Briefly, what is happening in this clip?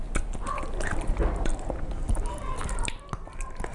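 Close-miked eating: a bite into a piece of fish and chewing.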